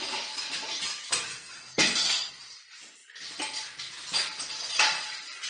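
Irregular metal clanks and clinks as a heavy tractor wheel's steel rim is shoved and turned against the hub to line up the lug holes. The loudest knock comes about one and a half seconds in.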